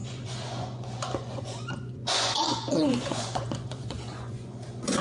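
A person's sudden short vocal outburst a little over two seconds in. Another loud, noisy burst comes near the end.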